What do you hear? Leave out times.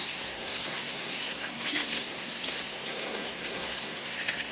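Kitchen tap running in a steady stream while hands are washed under it.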